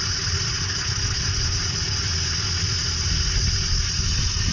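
Loud steady hiss of compressed air rushing out of an opened water service line in a meter pit, spitting water mist, as the line is blown out and its air pressure let off for winterizing.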